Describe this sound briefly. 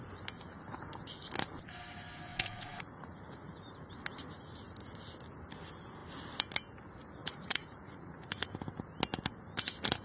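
Handheld camera noise: scattered handling clicks over a faint steady high hiss.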